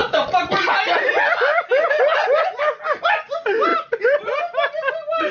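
A man laughing hard in quick, high-pitched bursts. The laughter breaks out suddenly at the start and keeps going, with a brief catch of breath near the end before it picks up again.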